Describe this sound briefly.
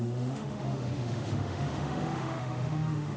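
Small touring race cars, Toyota Vios and Honda hatchbacks, accelerating out of a corner one after another. Several engines overlap in a continuous stream, their notes rising and falling as each car passes.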